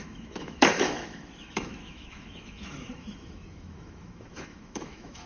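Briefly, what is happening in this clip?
Cricket batting practice.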